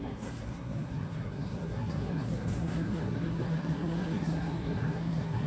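Supermarket background: a steady low hum with rumbling underneath, slowly growing a little louder.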